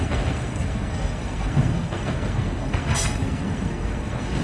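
Freight train of autorack cars rolling past, its wheels rumbling and clicking over the rail joints. A brief high-pitched wheel squeal comes about three seconds in.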